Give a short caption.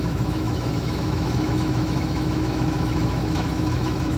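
Small bench metal lathe running steadily, its motor and gear drive humming at a constant speed.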